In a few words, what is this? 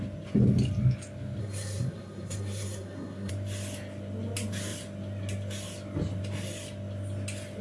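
vegetable peeler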